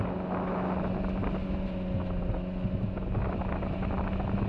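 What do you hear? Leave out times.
Off-road vehicle engine pulling away, its pitch rising and falling as the throttle changes.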